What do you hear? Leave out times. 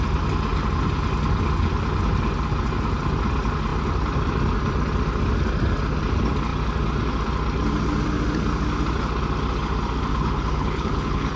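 Heavy dump truck's diesel engine idling steadily. Three short sharp knocks break through.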